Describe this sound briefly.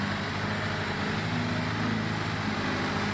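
Engine of a backhoe loader running steadily as it carries a large hay bale in its raised front bucket.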